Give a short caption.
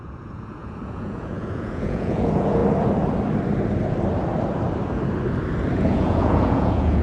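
Road traffic heard from inside an auto-rickshaw, with vehicles swelling past several times.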